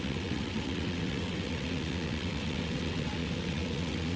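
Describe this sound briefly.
A tractor-driven Shaheen wheat thresher running steadily, with a constant low drone from the tractor engine and the spinning thresher drum and belt pulleys.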